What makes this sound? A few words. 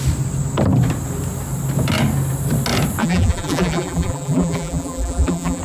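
footsteps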